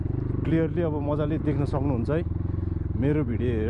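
A dirt bike's engine running steadily at low speed while it is ridden over a rough dirt track, with a steady low engine note under a man's voice.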